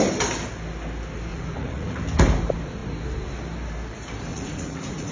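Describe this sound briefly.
Kitchen refrigerator in use: a burst of rustling and clatter while something is taken out.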